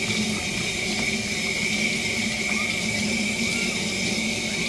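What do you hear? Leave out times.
Kitchen faucet running steadily into a stainless steel sink, the stream splashing over hands and a wet kitten being rinsed under it.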